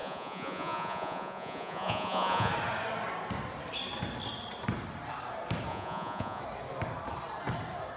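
A basketball being dribbled on a hard gym floor, the bounces ringing in the hall. It comes as a string of bounces a little under a second apart, from about halfway through.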